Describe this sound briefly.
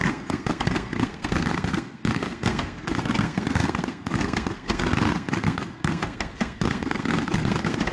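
Closing fireworks display.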